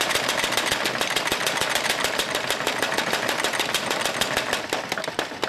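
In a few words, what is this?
power hammer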